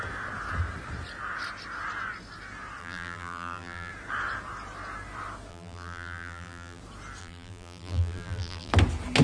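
Birds calling in a run of short, wavering calls for about seven seconds, followed by a few thumps near the end.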